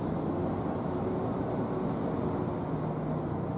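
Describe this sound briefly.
W. S. Darley Champion outdoor warning siren coasting down after a short alert, its rotor slowing to a low, steady hum and whir well below its alert pitch.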